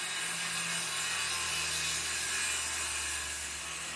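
Makita circular saw running steadily as its blade cuts along a wooden board, a constant whir under the noise of the cut.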